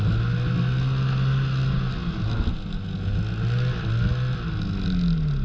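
Ski-Doo snowmobile engine running at low riding speed, its pitch wavering with the throttle and rising slightly near the end.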